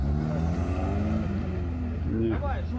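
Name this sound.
car engine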